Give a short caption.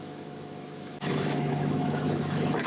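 Boat engine running steadily while trolling, a hum with a steady tone.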